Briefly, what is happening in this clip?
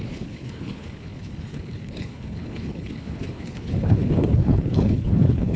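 Wind rushing over the microphone and road noise during a bicycle ride.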